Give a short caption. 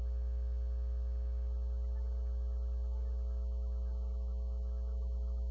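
Steady low electrical mains hum with a buzz of overtones, unchanging throughout.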